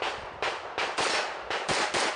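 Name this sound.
pistol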